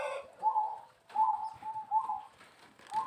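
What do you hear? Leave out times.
Zebra doves cooing, a steady run of short repeated notes.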